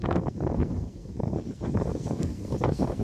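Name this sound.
wind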